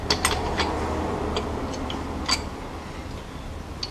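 A handful of light, irregular metallic clicks and taps from valvetrain parts being handled by hand on an opened-up 5.7 Hemi cylinder head, the sharpest about halfway through.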